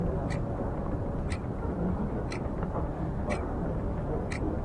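Wall clock ticking faintly, once a second, over quiet room tone.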